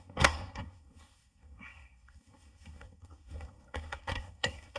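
Toyota Sienna's lower plastic steering column cover being fitted onto the column: one sharp knock about half a second in, then a run of lighter plastic clicks and taps near the end.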